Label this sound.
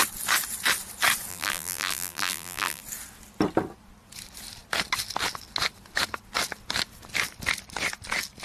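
knife scraping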